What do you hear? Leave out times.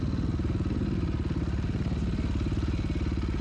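2009 KTM 530 EXC single-cylinder four-stroke dirt bike engine running steadily under way on a trail ride.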